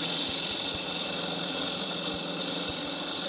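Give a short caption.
Miniature hot air Stirling engine running steadily, a continuous even mechanical hum from its small piston and flywheel.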